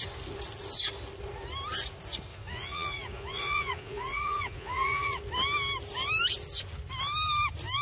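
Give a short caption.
Baby macaque crying.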